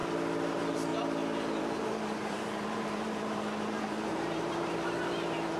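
Subaru rally car's flat-four engine running steadily while the car sits almost stationary, its pitch shifting slightly about four seconds in.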